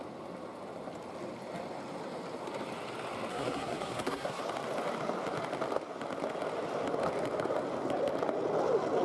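O gauge model train, a steam locomotive hauling Pullman coaches, running along the track: a rumble and clatter of wheels on rail that grows steadily louder toward the end.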